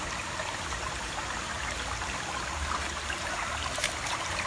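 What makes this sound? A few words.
stream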